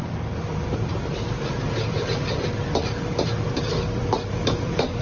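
Metal ladle knocking and scraping against a wok as chilli paste is stirred in oil, a handful of sharp clanks coming in the second half, over a steady low rumble.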